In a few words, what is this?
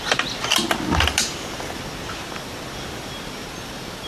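gun handling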